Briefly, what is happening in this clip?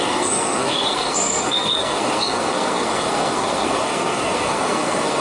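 Small birds giving short chirps and brief calls, in two loose clusters, over a steady rushing background noise.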